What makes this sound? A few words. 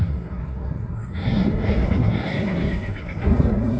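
balloon burner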